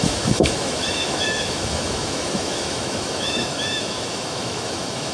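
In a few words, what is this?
axe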